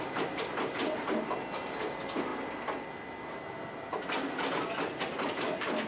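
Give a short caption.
Ricoh MP C2500 colour copier running a two-copy job: a steady hum with a constant high whine.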